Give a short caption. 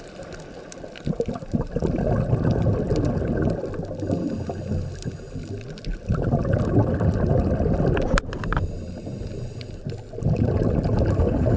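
Underwater bubbling rumble from a diver's exhaled air.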